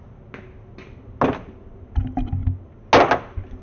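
A few sudden knocks and low thumps, the loudest a sharp knock about three seconds in.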